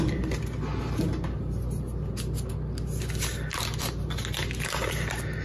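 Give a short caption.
Paper butter-stick wrappers crinkling and rustling as sticks of butter are unwrapped by hand, in irregular bursts with a few louder knocks now and then.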